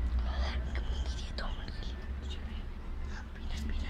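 Soft whispering: a few short, breathy, hissy sounds over a low steady hum.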